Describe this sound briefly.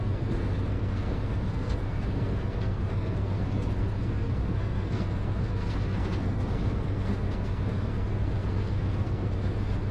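Passenger train running along the track with a steady, loud rumble.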